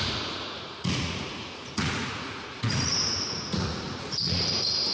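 A basketball being bounced on a hardwood gym floor, about five echoing bounces roughly a second apart. A high-pitched squeal sounds over the later bounces.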